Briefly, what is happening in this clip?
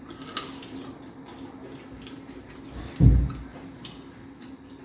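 Eating by hand close to the microphone: wet mouth smacks and chewing clicks at irregular intervals, with a few soft low thumps. A faint steady hum runs underneath.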